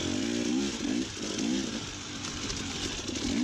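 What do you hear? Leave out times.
Dirt bike engine being ridden off-road, its revs rising and falling over and over as the throttle is worked.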